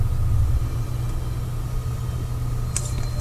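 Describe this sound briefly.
Trading cards handled and sorted by hand, with a few faint clicks and taps as cards are picked up and set down, over a steady low hum.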